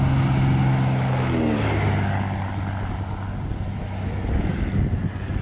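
Engine and propeller of a large radio-controlled scale Cessna Bird Dog on a low pass. Its steady drone drops in pitch about one and a half seconds in as it passes overhead, then goes on rougher as it climbs away.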